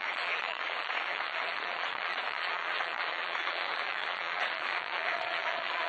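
Crowd applauding steadily, a dense, even clapping.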